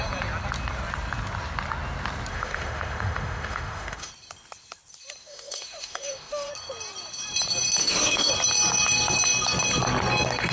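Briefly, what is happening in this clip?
Mountain bikes riding past close by on a grass trail: tyres on the ground with many short clicks and rattles.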